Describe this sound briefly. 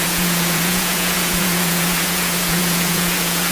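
Steady cockpit noise of a Cessna 150 taxiing: a constant low hum under an even hiss.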